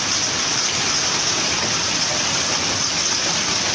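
Heavy rain falling in a storm: a steady, even hiss that does not change.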